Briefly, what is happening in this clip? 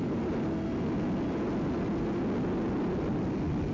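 Yamaha FZR600R inline-four sport-bike engine running at motorway speed, with heavy wind noise on the microphone.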